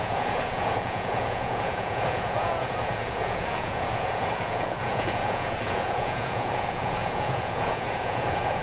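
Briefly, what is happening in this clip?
Indian Railways passenger express running at speed, heard from an open coach doorway: a steady, loud rumble of wheels on rail.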